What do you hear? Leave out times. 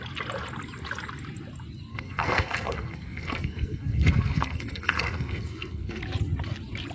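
Hands splashing and sloshing through shallow muddy water while groping for fish, in irregular splashes.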